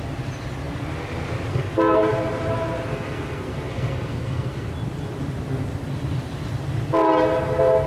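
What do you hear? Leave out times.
An approaching diesel locomotive sounds its horn in six blasts.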